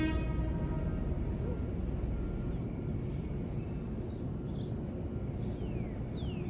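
Outdoor city background noise: a steady low rumble. A single held, pitched tone sounds for about a second and a half near the start, and short bird chirps come in toward the end.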